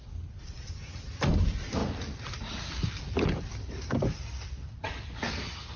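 Mercedes W210 E55 AMG car doors: one loud solid thud about a second in, then two lighter clunks at about three and three and a half seconds in.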